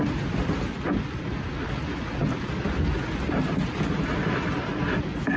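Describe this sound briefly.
Plastic knock-on edging lip being cut and peeled off along a worktop edge by hand: faint scraping with scattered small crackling snaps.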